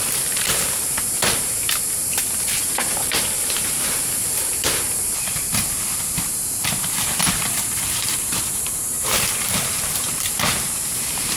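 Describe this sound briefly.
A steady high hiss with irregular sharp clicks and knocks scattered through it, a few louder snaps among them.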